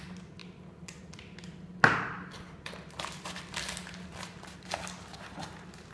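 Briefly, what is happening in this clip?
Plastic mailer bag being handled and opened.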